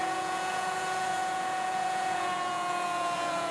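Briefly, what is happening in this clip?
Claas Jaguar 980 self-propelled forage harvester chopping maize: a steady diesel roar with a high mechanical whine on top.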